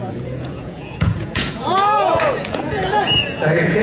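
A volleyball struck hard by hand twice in quick succession, two sharp smacks a little over a second in, followed by rising and falling shouts from players and crowd.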